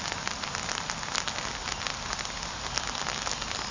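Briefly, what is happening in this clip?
Steady rain falling: a constant hiss dotted with many small drop ticks.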